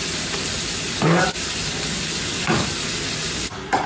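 A slotted spatula turning baked chicken meatballs and vegetables on a parchment-lined metal baking tray: a soft scrape about a second in, a sharper clack near three seconds and a small knock near the end, over a steady faint hiss that drops away shortly before the end.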